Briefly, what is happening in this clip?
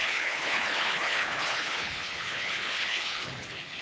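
Aerosol can of polyurethane mounting foam hissing as foam is run from its straw nozzle along the floor-to-side joint of a trailer bed to seal the gap.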